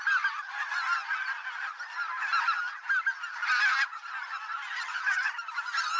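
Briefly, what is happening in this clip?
A huge mixed flock of wild geese (greater white-fronted, bean, barnacle and pink-footed geese) honking in a dense, continuous chorus of overlapping calls.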